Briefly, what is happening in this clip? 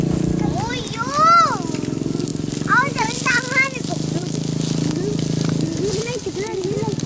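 Chicken grilling over a small wood fire, sizzling and crackling, under children's voices calling out. A steady low hum runs underneath.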